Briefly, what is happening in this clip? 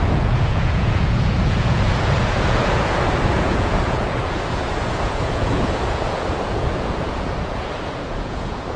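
Ocean surf washing up a sand beach, mixed with wind buffeting the microphone.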